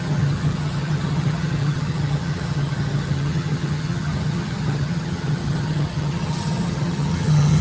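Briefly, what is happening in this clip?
Steady low engine and road rumble of a Suzuki S-Presso heard from inside its cabin while driving.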